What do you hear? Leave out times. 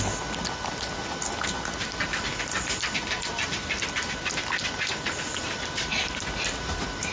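Crab-eating macaque chewing banana close to the microphone.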